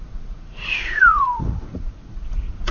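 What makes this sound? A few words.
whistle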